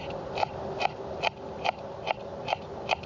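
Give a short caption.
Broad cleaver-style kitchen knife chopping garlic cloves on a wooden cutting board.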